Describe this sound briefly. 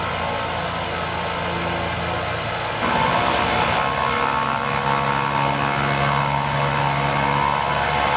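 De Havilland DHC-2 Mk III Turbo Beaver's PT6A turboprop engine running at taxi power, a steady turbine whine over the propeller's sound.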